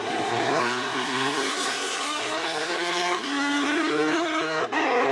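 Racing motorcycle engine accelerating hard out of a bend, its pitch climbing steadily. It shifts up twice, about halfway through and near the end: each time the note drops for a moment before it climbs again.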